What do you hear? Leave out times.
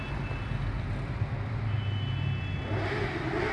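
Car horns of a wedding convoy honking in long held blasts over a steady low rumble of passing engines.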